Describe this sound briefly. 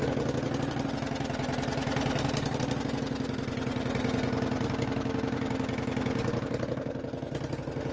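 Case 446 garden tractor's twin-cylinder engine running steadily through its two upright exhaust stacks.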